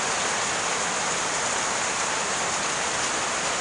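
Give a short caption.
Heavy rain falling steadily.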